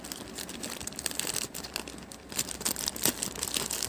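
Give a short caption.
Clear plastic wrapping crinkling and rustling as hands open it and pull out the item inside.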